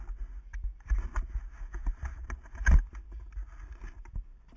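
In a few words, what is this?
footsteps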